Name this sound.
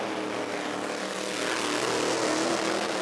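race car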